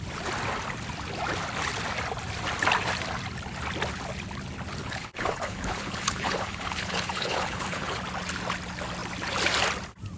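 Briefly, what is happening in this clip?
Steady rushing outdoor noise of wind and water at the shore, with a few louder swells.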